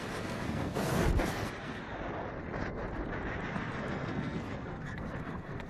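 Wind rushing and buffeting over the microphone of a camera carried by a falcon in flight, with a louder blast about a second in.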